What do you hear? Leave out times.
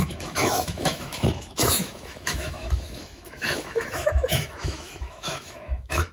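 A wet dog rolling and rubbing itself on a towel and dog bed after a shower: irregular fabric rustling and knocks, mixed with the dog's own breathing and short noises.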